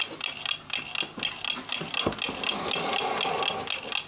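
A mechanical clock ticking with a quick, even beat, with one dull knock a little over two seconds in.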